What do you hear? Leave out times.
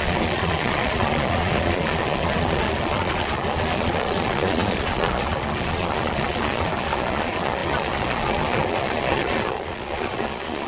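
Passenger train running along the rails, its wheels clattering over the track, heard from beside the coach as it passes through rock tunnels.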